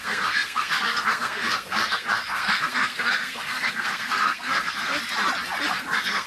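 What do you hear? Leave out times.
A large flock of domestic ducks quacking continuously, with many calls overlapping into a dense chorus.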